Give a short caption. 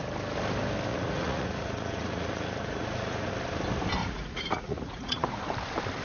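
Outboard motor on an inflatable dinghy running at a steady pitch as it speeds over water, with water rushing along the tube.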